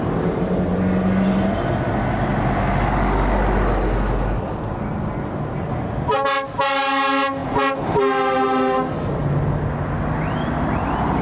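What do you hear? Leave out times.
Heavy Scania trucks in a convoy driving past one after another, their diesel engines and tyres making a steady low drone.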